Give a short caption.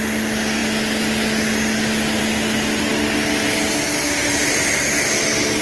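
Pressure washer running steadily: the pump motor hums under the hiss of the water jet striking floor tiles.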